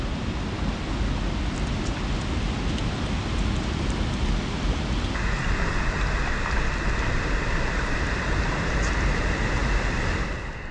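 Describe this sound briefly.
Steady rush of a shallow mountain river running over rocks, mixed with falling rain.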